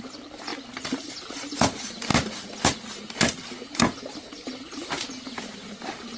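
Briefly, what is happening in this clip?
Machete chopping at a split bamboo culm on a wooden block: cutting out the inner nodes so the bamboo can be opened flat into boards. Sharp, irregular knocks come in quick runs of several strikes, with a few longer rasping sounds between them.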